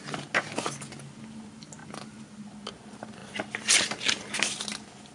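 Pages of a glossy CD booklet being leafed through by hand: soft paper rustles and flicks, with a cluster of louder page flicks about four seconds in.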